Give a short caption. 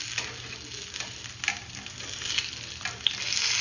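Pork lumpia (Filipino spring rolls) sizzling in shallow oil in a stainless steel frying pan, with sharp clicks of metal tongs against the pan as the rolls are turned and lifted out.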